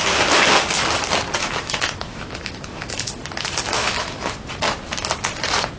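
Packaging crinkling as it is handled, dense for the first two seconds, then in sparser crackles.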